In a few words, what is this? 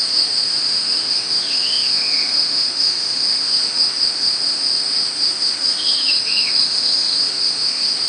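insects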